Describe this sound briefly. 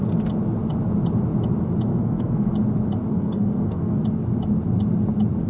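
Road and engine noise inside a moving car's cabin, a steady low rumble.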